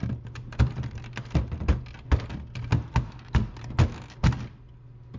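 A dozen or so sharp, irregular plastic clicks and knocks as the gauge needles are pulled off a 2003–2007 GM truck instrument cluster's stepper-motor shafts and the cluster is handled on the bench. The clicks stop about four and a half seconds in.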